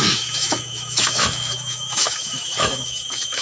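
Wood being chopped with a hand blade: about seven sharp knocks and taps at an uneven pace, over a steady low hum.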